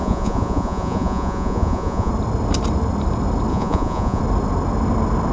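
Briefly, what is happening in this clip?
Steady low rumble of background noise, with a few faint ticks.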